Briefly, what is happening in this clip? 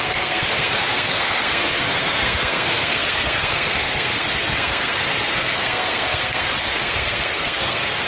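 Heavy rain falling steadily on a paved street, with rainwater running off along it.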